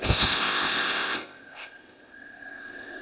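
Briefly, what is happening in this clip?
MIG welder laying a run of tack welds on the fin tubing.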